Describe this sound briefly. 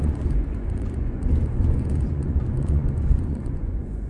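Car driving on a road, its engine and tyres making a steady low rumble as picked up by a dashboard camera inside the car.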